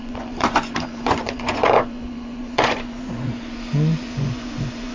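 Small metal hand tools clinking and clattering on a workbench: a quick run of sharp clicks, the loudest about one and a half seconds in, then one more click a second later. A steady low electrical hum runs underneath.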